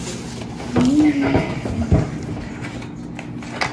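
Playing cards being handled and set down on a wooden table, a few light taps, with a short hum from a voice about a second in.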